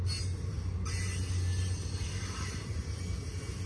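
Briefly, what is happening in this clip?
Double-stack container cars of a freight train rolling past close by: a steady low rumble of wheels on rail.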